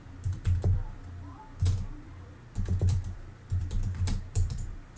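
Typing on a computer keyboard: irregular short runs of keystrokes with pauses between them, over a low steady hum.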